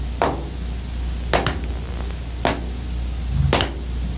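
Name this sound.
clicks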